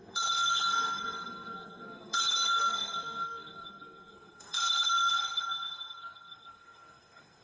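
Altar bell rung at the elevation of the consecrated host: three strikes about two seconds apart, each a clear ring of the same pitch that fades away.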